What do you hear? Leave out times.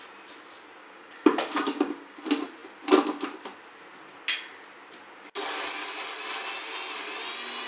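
Steel cup clinking and scraping in a steel bowl as roasted whole spices are scooped and tipped into a mixer grinder jar.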